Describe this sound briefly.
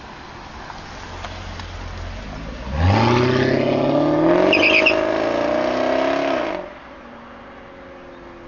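Jaguar XK-series coupe's V8 rumbling at low revs as it pulls away.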